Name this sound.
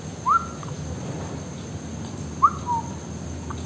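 puppy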